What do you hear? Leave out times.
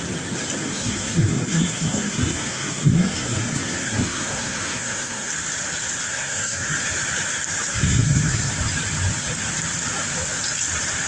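Thunderstorm rain falling steadily, with wind gusts rumbling at irregular intervals.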